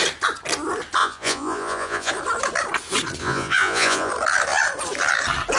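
Small dogs play-fighting, with short growls and yaps coming in quick succession.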